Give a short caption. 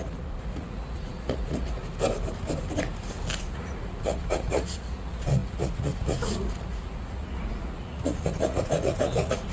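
Fountain pen with a left oblique nib scratching faintly across paper as it writes, in many short strokes.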